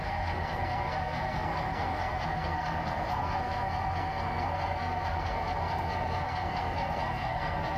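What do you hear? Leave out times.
Sound of a model diesel locomotive running steadily, with an even engine-like drone, as it slowly shoves a cut of boxcars on the layout.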